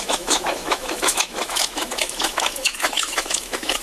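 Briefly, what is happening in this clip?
Close-miked chewing and lip-smacking of a mouthful of rice and chicken curry eaten by hand: a dense, uneven run of sharp mouth clicks and smacks.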